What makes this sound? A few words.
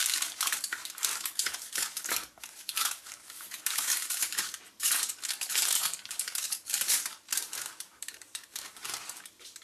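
food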